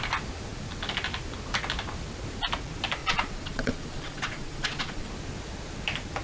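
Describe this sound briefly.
Computer keyboard typing: a dozen or so irregular keystroke clicks.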